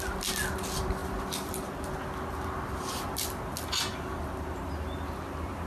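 Eating by hand: flatbread tearing and rustling, with a few sharp clicks and taps as the food and a fork are handled on the plates.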